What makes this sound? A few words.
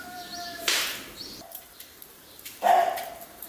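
running water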